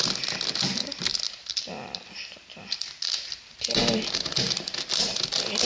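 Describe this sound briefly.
Plastic Megaminx puzzle being turned fast by hand during a timed solve: rapid, irregular clicks and clacks as its faces are twisted and snap into place.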